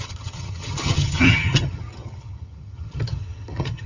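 Clicks and knocks of plastic car interior trim pieces being handled, a cluster of them in the first two seconds, then a few faint ticks.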